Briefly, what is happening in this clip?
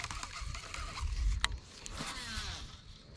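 Baitcasting reel during a cast.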